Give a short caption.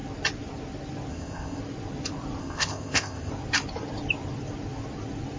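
Baby chicks pecking in a plastic tote brooder.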